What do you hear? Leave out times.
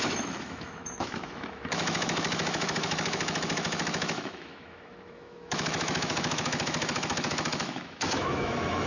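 Tank engine running with a steady hum and a held tone.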